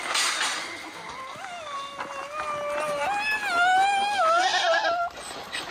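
A goat giving one long, wavering bleat lasting about four seconds, stepping up in pitch partway through. Two sharp knocks come just before it, near the start.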